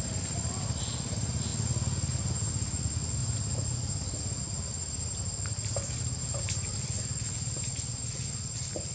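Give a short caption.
Outdoor forest ambience: a constant high-pitched insect drone over a steady low rumble, with a few faint clicks.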